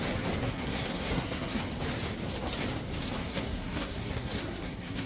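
A vehicle driving along: a steady, loud rumble of road and engine noise with continuous rattling.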